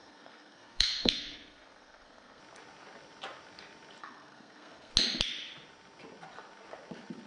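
A dog-training clicker pressed and released twice in two pairs, each a sharp double click a quarter-second apart, about half a second in and again about four and a half seconds in, marking the dog's correct choice. A few softer taps of plastic containers being handled fall in between.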